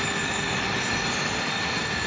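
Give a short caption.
Steady factory-floor machinery noise: a constant loud hiss with a steady high-pitched whine running through it.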